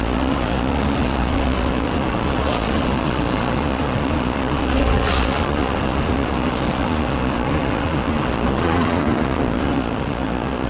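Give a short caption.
Komatsu PC200 hydraulic excavator's diesel engine running steadily while its bucket works at a steel mill structure during demolition.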